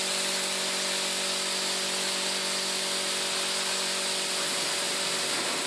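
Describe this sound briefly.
A motor-driven cleaning machine switched on suddenly and running steadily and loudly: an even motor hum under a strong hiss of rushing air or water.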